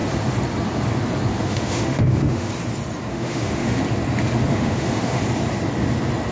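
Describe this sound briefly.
Steady low rumbling kitchen noise, broken by about five loud knocks and clunks as a wooden spoon and seasoning jars are handled at the pan.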